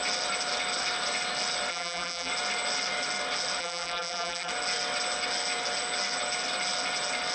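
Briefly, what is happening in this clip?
Steady hiss with a constant high-pitched hum, muffled through a sealed camera housing; no distinct machining sounds stand out.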